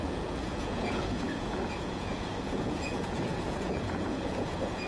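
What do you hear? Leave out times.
Running noise inside a JR East 115 series electric train car cruising between stations: a steady rumble of wheels on the rails, with faint light clicks now and then.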